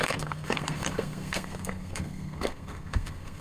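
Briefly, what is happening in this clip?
Rustling, crinkling and clicking as packaging and unpacked items are handled.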